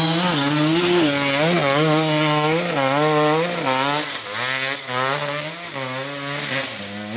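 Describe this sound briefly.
Enduro dirt bike engine running and revving up and down as it is ridden off-road.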